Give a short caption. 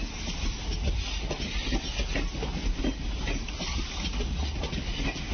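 Indian Railways ICF passenger coaches rolling past on the adjacent track: a steady rumble of steel wheels on rail with continuous clickety-clack over the rail joints.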